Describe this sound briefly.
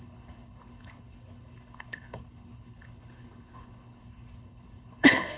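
A hand making a fake treat toss close to the phone: faint small ticks over a steady low room hum.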